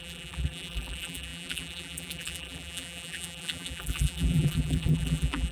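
Light clicks of cooked snail shells knocking together as they are picked from a pile and their meat prised out with toothpicks. About three and a half seconds in, a louder, uneven low rumble joins them.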